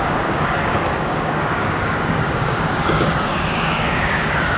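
Traffic on a highway bridge: a steady road rumble, with one vehicle's whine falling slowly in pitch through the second half. Two short knocks come near the end.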